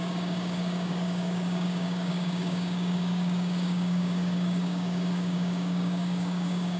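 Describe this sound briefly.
1966 Cleaver Brooks oil-fired boilers running: a loud, steady drone with a strong low hum under a broad rushing noise.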